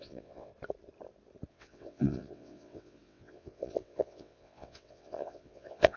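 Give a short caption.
Seawater sloshing, gurgling and splashing around a camera carried at the sea surface and dipped under, with many sharp clicks and knocks.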